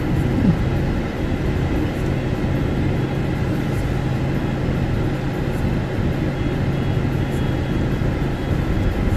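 Car cabin sound as the car rolls slowly: a steady low hum of the engine and road noise, with no sharp events.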